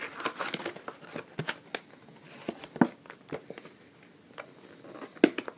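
Stiff clear plastic blister packaging crinkling and clicking as a graphing calculator is worked out of it by hand. The crackles come in irregular bursts, with a few sharper clicks, the loudest about five seconds in.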